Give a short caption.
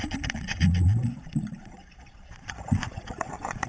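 Water sloshing and gurgling around a submerged action camera, with scattered sharp clicks and knocks.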